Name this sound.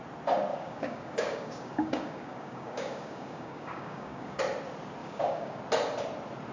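chess pieces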